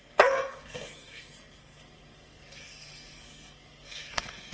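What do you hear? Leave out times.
A dog barking to beg.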